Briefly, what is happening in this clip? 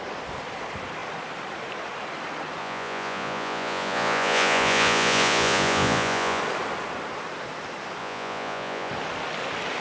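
Sea waves washing ashore, with wind noise on the microphone.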